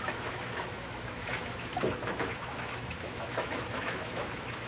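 Water running from a hose into a stainless-steel sink while gloved hands swish and rub buckwheat noodles in cold water, with repeated splashing. The noodles are being washed to rinse off their slipperiness.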